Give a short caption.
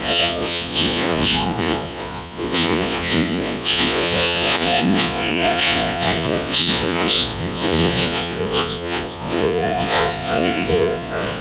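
Eating by hand from a stainless steel plate: fingers scraping and mixing rice and curry against the plate in scattered clicks, with chewing and mouth sounds between them.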